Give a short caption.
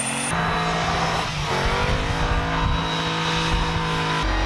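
V8 engines of swapped off-road 4x4s revving hard while driving through snow, the pitch climbing and falling with the throttle.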